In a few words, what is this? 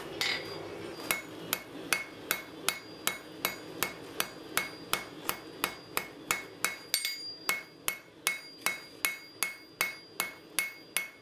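hammer and anvil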